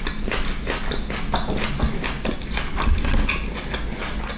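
Close-miked chewing of a mouthful of salad (cucumber, spinach and lettuce): wet mouth sounds broken by many small crisp clicks. One louder click comes a little over three seconds in.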